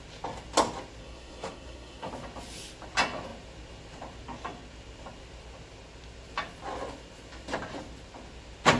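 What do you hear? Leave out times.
Long steel pry bar clanking and scraping against the torsion bar key and crossmember of a Chevy truck as the new key is levered into line. There are several sharp metal knocks with a short ring.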